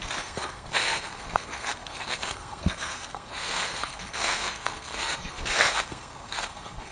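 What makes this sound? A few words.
footsteps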